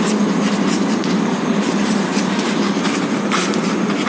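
Chalk scratching and tapping on a blackboard as a line of words is written, with a couple of sharper strokes near the end, over a steady low hum.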